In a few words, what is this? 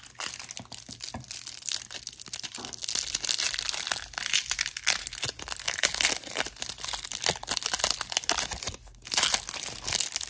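plastic wrapper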